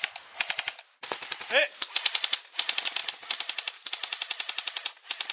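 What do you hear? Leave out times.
Airsoft electric guns firing in rapid full-auto bursts, strings of sharp clicks with short gaps between them. The AGM MP40 fires first.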